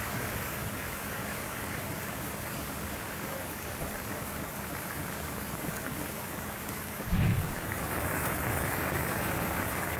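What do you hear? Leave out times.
Heavy rain pouring down onto wet, flooded pavement: a steady hiss.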